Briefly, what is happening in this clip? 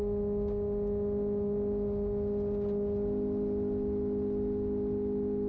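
Renault Clio 200 Cup's naturally aspirated four-cylinder engine under throttle, heard from inside the cabin.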